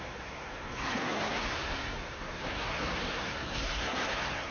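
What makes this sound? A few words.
ocean waves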